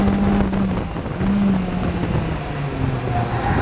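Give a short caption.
Fun Cup race car's engine heard from inside the cockpit, held at steady high revs along a straight.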